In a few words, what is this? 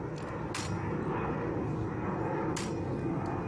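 rifle drill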